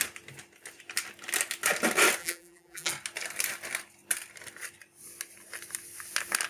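Plastic-foil sachet of whipped-cream powder crinkling as it is squeezed and shaken, in irregular crackly bursts, while the powder is emptied into a glass bowl.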